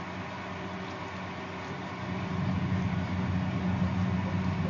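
Steady low mechanical hum of a kitchen appliance, such as a hob or extractor fan, stepping up louder a little over two seconds in.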